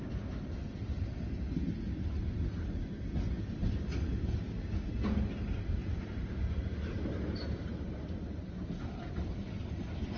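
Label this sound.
freight train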